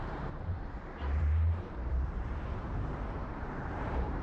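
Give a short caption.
Car driving on a highway.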